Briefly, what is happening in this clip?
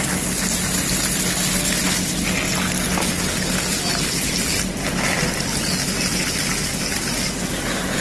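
Water spraying steadily from a garden hose onto leafy potted plants, with a constant low hum underneath.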